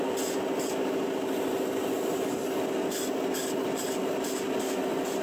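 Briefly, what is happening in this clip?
Spray-foam gun hissing in quick repeated bursts as closed-cell polyurethane foam is sprayed, over the steady hum of the foam machine.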